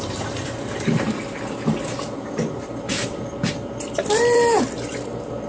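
Water being poured from a measuring cup into an electric steamer pot, with a few light knocks of the cup. About four seconds in there is a short pitched sound that rises and then falls.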